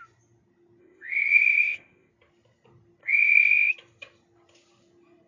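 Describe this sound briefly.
Indian ringneck parakeet whistling. First comes a run of quick up-and-down whistles.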